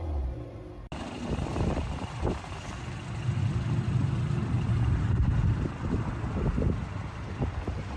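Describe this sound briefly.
2022 Mercedes-AMG GLE 53's turbocharged inline-six revved through its quad exhaust in two short blips, each rising and falling in pitch.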